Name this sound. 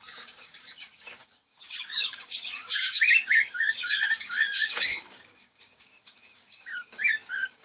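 cockatiel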